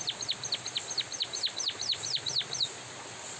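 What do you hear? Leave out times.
White-headed munia singing.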